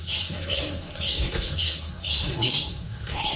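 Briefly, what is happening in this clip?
Small birds chirping and twittering, many short high notes repeating throughout, with a few longer whistled notes.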